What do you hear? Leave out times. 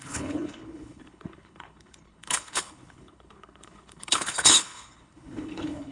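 A hand rummages through stainless-steel cutlery in a plastic drawer tray to pick out a spoon. There are two sharp clicks.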